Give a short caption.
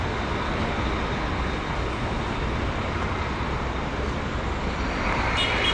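City street traffic: a steady rumble of vehicle engines and tyres.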